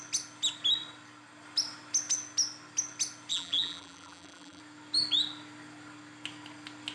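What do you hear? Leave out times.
Female brown-throated sunbird (kolibri kelapa) calling repeatedly: sharp, high chirps that drop in pitch, in quick clusters of several notes with short pauses between. This is the female's call to males, used by bird keepers as a lure to set males singing.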